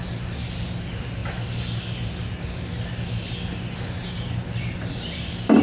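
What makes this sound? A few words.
hot tub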